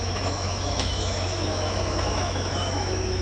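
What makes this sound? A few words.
howler monkey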